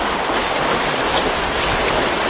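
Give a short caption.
River rapids rushing and splashing around a whitewater kayak, with the paddle blades dipping and pulling through the water. Gusty wind buffets the microphone.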